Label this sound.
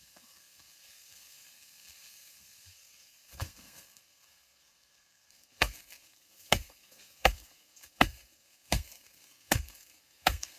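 wood chopping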